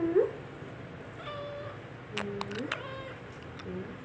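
A cat meowing: three short meows about a second apart, with a few sharp clicks around the third.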